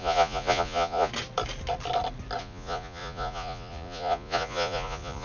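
Fishing reel being cranked: a quick, irregular run of ticks and clicks with a faint whine that comes and goes.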